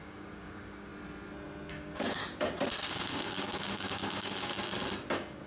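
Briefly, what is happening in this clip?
MIG welder crackling in short bursts, stitch-welding a new steel sill section.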